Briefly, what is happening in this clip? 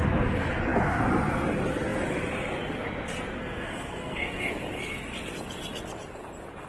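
Road traffic on a city street: cars passing one after another, the noise swelling and fading as each goes by.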